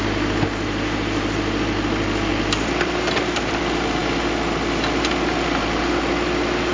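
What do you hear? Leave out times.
Backhoe loader's diesel engine running as the rear bucket digs.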